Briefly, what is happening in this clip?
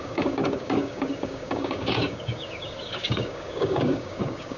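Traxxas TRX-4 Defender RC crawler working over rocks: short, irregular bursts of electric whirring from its steering servo and drive motor, mixed with knocks of the tyres and body against stone.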